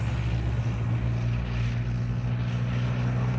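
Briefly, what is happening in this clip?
Tracked armoured vehicles, among them a Warrior infantry fighting vehicle, driving past with a steady deep diesel drone and the rattle of their tracks.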